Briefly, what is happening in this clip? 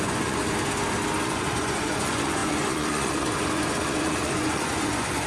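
Combine harvester running at a standstill with its threshing drive engaged: the engine and the belts, chains and shafts of the threshing gear all turning.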